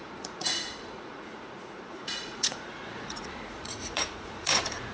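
Metal-on-metal clinks and taps as a steel flat bar and a small bolted sheet-metal clamp are handled together: several separate sharp clinks with brief ringing, the loudest near the end.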